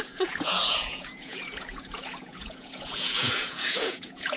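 A swimmer gasping and blowing out breath in cold water: two short sharp gasps near the start, then a few breathy puffs, with a little water splashing.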